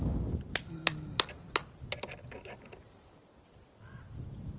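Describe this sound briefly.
Metal gate-hinge hardware worked by hand on a wooden post.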